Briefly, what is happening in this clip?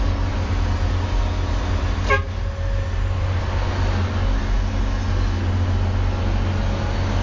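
LGMG CMT96 off-highway dump truck running steadily under way, heard from inside the cab, its low engine rumble constant.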